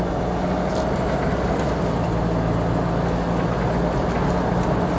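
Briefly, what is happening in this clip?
1982 Peugeot 505 GR Estate on the move: its carburetted petrol engine and automatic gearbox run steadily under road and tyre noise.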